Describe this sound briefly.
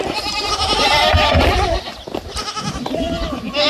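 Small livestock bleating.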